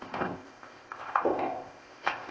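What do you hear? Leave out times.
A cooking spoon stirring in a pot, knocking and scraping against it as potatoes are mixed in with peas and spinach.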